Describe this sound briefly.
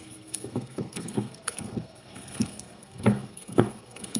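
Metal wire whisk beating thick batter in a glass bowl.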